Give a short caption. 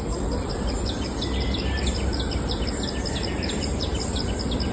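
A steady high-pitched insect chorus from the forest, with birds calling now and then over it and a low steady rumble underneath.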